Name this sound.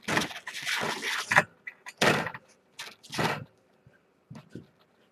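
kitten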